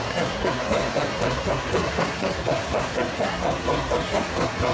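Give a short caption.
Steam locomotive pulling away with a train.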